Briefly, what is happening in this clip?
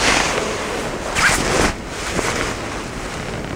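Rustling of a long quilted down coat's shell fabric as it is handled, in several short swishes, with its zipper being worked.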